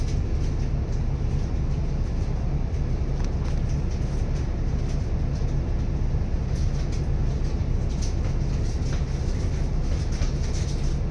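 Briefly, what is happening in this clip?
City bus's diesel engine idling with a steady low rumble, heard from inside the cabin while the bus stands still.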